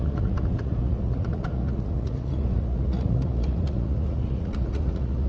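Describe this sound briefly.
Royal Enfield Himalayan instrument console (speedometer cluster) being shaken by hand.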